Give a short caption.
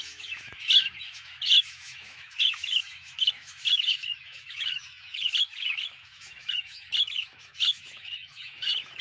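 Caged flock of budgerigars chirping and chattering.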